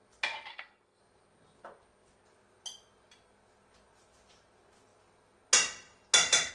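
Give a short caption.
Metal kitchen utensils clinking and knocking against a glass jar and a steel cooking pot in irregular single strikes.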